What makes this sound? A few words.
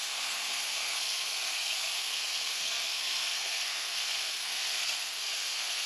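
plasma cutter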